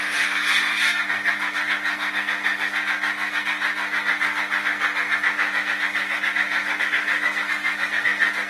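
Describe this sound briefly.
HO-scale model trains running: a steady clatter of wheels on track over a low hum.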